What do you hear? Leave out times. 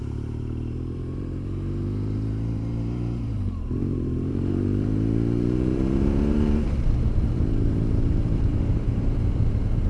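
BMW R1200GS's boxer twin engine accelerating.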